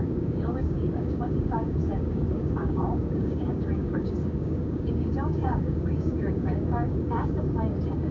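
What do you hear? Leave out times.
Steady cabin noise of an Airbus A319-132 climbing out, heard from a window seat by the wing: its IAE V2500 turbofans and the airflow make a dense, even low rumble. Indistinct passenger chatter runs over it.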